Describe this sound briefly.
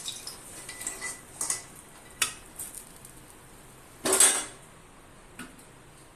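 Metal spatula clinking and knocking against a steel plate and a metal kadai while fried eggplant pieces are lifted onto the plate: a few short clicks.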